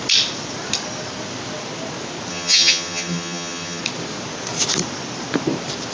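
A few short, sharp clicks and taps over a faint background: one near the start, a quick pair about halfway, and a cluster about five seconds in that ends in a duller knock, with fainter ticks between.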